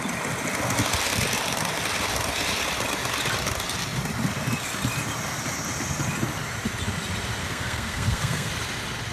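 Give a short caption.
Model railway locomotive running past along the track.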